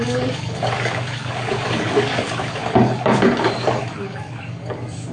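Water poured from a plastic dipper splashing over a small dog being bathed in a bucket, with two sharper splashes about three seconds in; the water sound dies down near the end.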